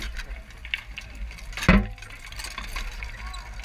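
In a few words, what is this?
battle noise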